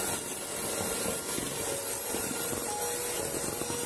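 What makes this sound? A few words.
electric mixer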